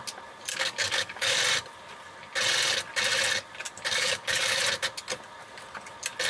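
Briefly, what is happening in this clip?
Bernina sewing machine stitching thin leather in repeated short runs, stopping and starting as the piece is turned around a curved seam.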